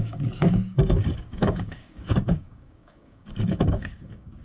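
A string of irregular knocks and thumps, about half a dozen in a few seconds, with quiet gaps between them.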